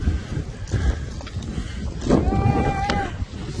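Low rumble of wind on the microphone while skiing downhill, with a drawn-out high-pitched vocal squeal of about a second midway through and a short shout of 'whoa' at the end.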